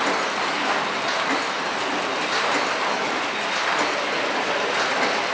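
KT-250X horizontal flow wrapping machine running, a steady mechanical clatter from its conveyor, film feed and sealing rollers, with faint repeated clicks.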